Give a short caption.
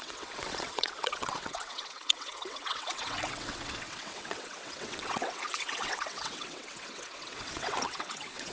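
Shallow river running over rocks, with small irregular splashes as a hand moves a trout in the water to release it.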